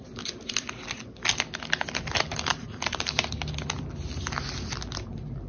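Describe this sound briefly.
Plastic bag packaging crinkling and rustling as it is handled and pulled open, in irregular bursts of crackling with short pauses between.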